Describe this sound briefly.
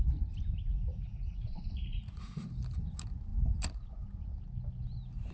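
Birds chirping and trilling in short repeated calls, over a steady low rumble.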